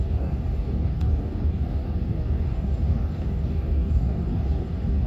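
Airliner cabin noise heard from a window seat during the descent to land: a steady, deep rumble of engines and rushing air.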